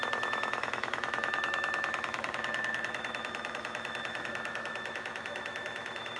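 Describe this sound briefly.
Screw-drive mechanism of a Wurlitzer organ console lift running as it lowers the console: the drive shaft turns a large greasy vertical screw.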